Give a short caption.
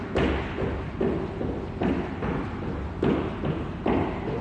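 Jump rope in use on a hard floor.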